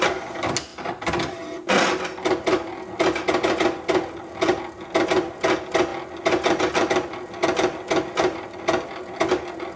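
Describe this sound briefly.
HP 7475A pen plotter drawing: its motors drive the pen and paper back and forth with a steady whine under rapid clicking.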